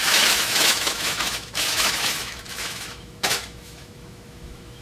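Plastic packaging bag crinkling and rustling as an RC radio transmitter is unwrapped by hand, with one sharp click about three and a half seconds in.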